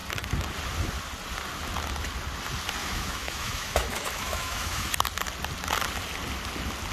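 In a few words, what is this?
impact driver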